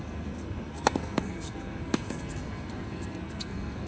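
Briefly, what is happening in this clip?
Tennis balls struck with racquets and bouncing on a hard court during a practice rally.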